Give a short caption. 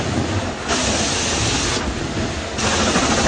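Carpet extraction wand working across carpet: a steady rush of vacuum suction.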